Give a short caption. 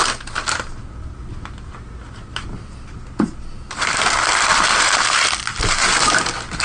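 Foil trading-card pack wrappers crinkling and tearing as packs are handled and opened.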